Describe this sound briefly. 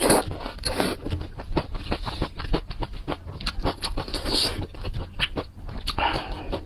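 Close-miked eating: thick noodles in chili sauce being slurped in several longer noisy pulls, between wet, clicky chewing of noodles and celery.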